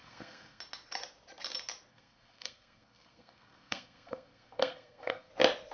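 Metal clicks and knocks of an Eastbound Tyre-Pro bead breaker and tyre lever being fitted onto a motorcycle wheel rim. A string of separate strikes, the loudest few near the end with a short metallic ring.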